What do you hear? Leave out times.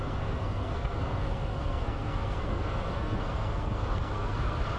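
Motorcycle engine running steadily while riding at a constant speed, with a heavy low wind rumble on the microphone.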